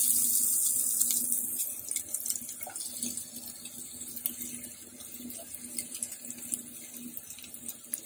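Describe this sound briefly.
Sliced onion, shishito pepper, garlic and curry leaves sizzling in hot oil in a frying pan.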